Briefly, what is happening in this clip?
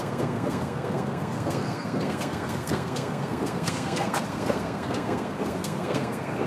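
Footsteps of two people walking on a hard floor, heard as an irregular run of faint clicks over a quiet room background.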